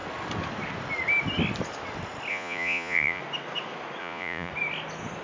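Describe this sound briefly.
Small birds chirping in short calls over a steady rushing noise.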